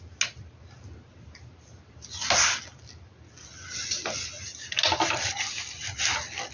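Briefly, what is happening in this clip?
Gloved hand handling a toy Lee-Enfield No. 1 Mk III blaster: irregular rubbing and rustling along the stock, broken by sharp clicks and taps of its plastic and metal parts.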